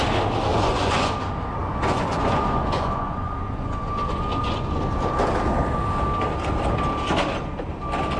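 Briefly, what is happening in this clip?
Heavy truck diesel engine running steadily.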